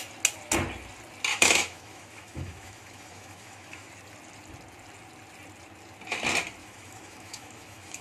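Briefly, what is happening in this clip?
Eggs cracked one by one into a pan of simmering masala gravy.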